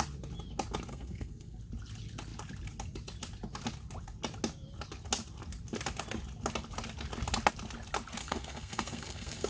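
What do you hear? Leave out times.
Irregular splashes and sloshing of a person wading and groping by hand in shallow muddy water, with scattered sharp splats and drips.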